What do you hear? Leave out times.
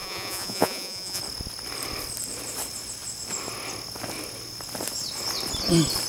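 Steady high-pitched insect chorus trilling in the summer woods, with a few faint clicks and rustles.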